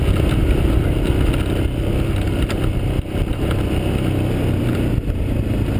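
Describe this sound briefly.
Yamaha Grizzly 550 quad's single-cylinder engine running on the move over dirt and gravel, its pitch dipping and rising several times as the throttle changes.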